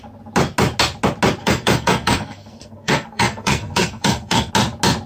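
Small hammer driving a panel pin into the back panel of a wooden cabinet: quick, light, evenly spaced taps, about five a second, in two runs with a short pause about halfway.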